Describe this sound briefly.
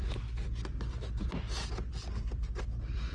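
Rubber weather-strip seal being pressed back onto the lip of a plastic BMW E46 windshield cowl trim piece by hand: scattered sharp clicks and taps with rubbing and scraping, over a steady low hum.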